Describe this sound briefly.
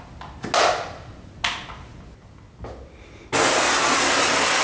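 A few clicks and knocks as a microfibre cover is fitted onto a cleaning head.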